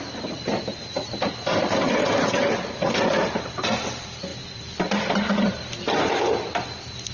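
Billiard balls on a coin-operated pool table clacking and knocking, with short rolling rumbles between the sharp strikes.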